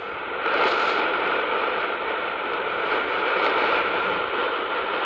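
Static and hiss from a Sangean ATS909x shortwave receiver tuned to an AM broadcast on 11920 kHz, cut off above about 4 kHz by the AM passband. It swells in level about half a second in, with no clear programme audio.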